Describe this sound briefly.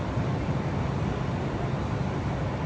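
Steady, even drone of dairy barn machinery, loud and unbroken, with no clear rhythm or distinct events.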